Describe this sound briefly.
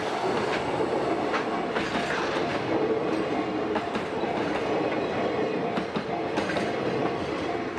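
Loaded JR Freight container wagons rolling past close by, a steady, loud rumble of wheels on rail with a continuous clatter of knocks as the wheels pass over rail joints.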